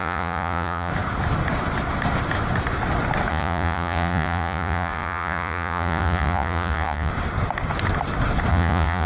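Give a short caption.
Strong wind rushing over the microphone of a cyclist riding along a main road, a steady rush.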